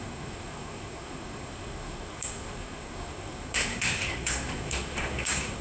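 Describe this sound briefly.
Metal clicks and rattles of Box Two V-brake arms being handled and fitted to a bike's front fork.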